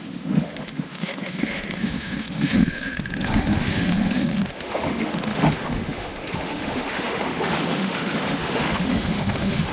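Spinning reel being cranked with a king salmon on the line, the handle and line clicking now and then, over a steady rush of river water and wind on the microphone.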